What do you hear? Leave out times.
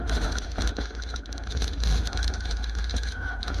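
A BMX ride over a bumpy dirt track, heard from a camera on the bike: wind rushing over the microphone, tyres rumbling on the dirt, and frequent knocks and rattles as the bike hits the bumps.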